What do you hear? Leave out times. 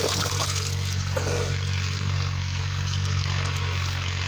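Shallow water splashing and trickling as a fishing net is hauled in by hand.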